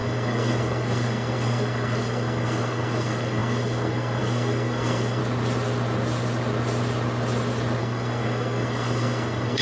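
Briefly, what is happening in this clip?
A hard hair brush swept repeatedly over short waved hair.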